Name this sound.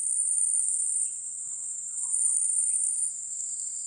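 insects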